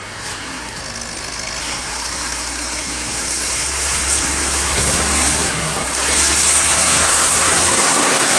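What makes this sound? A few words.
tractor engine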